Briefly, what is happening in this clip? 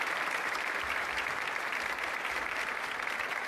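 Audience applauding.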